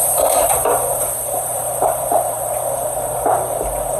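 Steady kitchen hum with a few light, scattered knocks and clinks of kitchenware.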